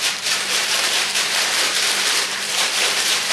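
Barely moist sand and milkweed seeds shaken and worked by hand inside a sealed zip-top plastic bag: a steady stream of fine rattling and plastic crinkling.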